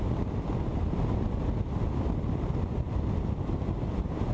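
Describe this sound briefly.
Bass boat running at speed with its 150 hp outboard motor: a loud, steady rush of wind on the microphone over the motor and water noise.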